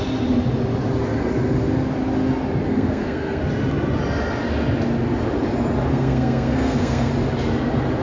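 Steady rumbling din with faint low humming tones that drift up and down in pitch.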